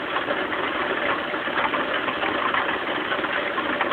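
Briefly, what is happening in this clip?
Sleet pattering steadily: a faint, even hiss made of many small ticks.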